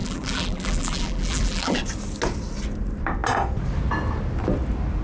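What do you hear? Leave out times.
Dishes and cutlery clattering in a kitchen: a run of light clicks and scrapes.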